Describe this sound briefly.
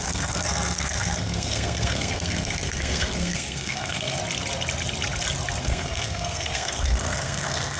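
Water running from an outdoor tap in a steady stream and splashing over hands and a baby monkey held under it as it is washed, with small splashes throughout.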